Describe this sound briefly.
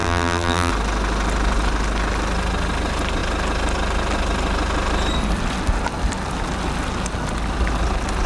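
Motor running steadily with a low, pulsing thrum.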